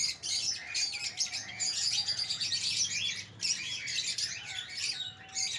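Many small cage birds chirping continuously, a dense high-pitched chorus with no pauses.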